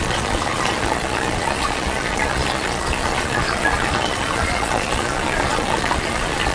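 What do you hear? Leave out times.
A babbling, gurgling forest stream running steadily, with a few faint high bird chirps now and then.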